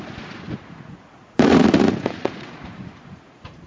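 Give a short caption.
Daytime aerial fireworks.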